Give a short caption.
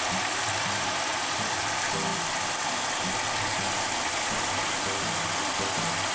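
Kitchen faucet spray running a steady hiss of water onto salted napa cabbage leaves in a plastic bowl, rinsing off the salt.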